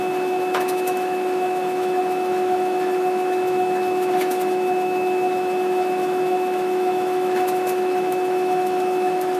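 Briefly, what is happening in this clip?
Steady pitched whine of a MICROPLEX F36C continuous-form colour laser printer running, with a few faint clicks.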